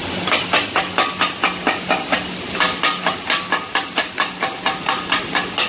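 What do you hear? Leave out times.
Two metal spatulas chopping kothu parotta on an iron griddle.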